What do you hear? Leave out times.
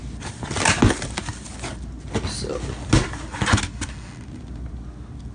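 Packing tape on a cardboard shipping box being slit with a knife and the box's cardboard flaps pulled open.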